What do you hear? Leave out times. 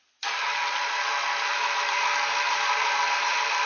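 KitchenAid Artisan stand mixer running with a steady whine as its flat beater works a thick fish paste.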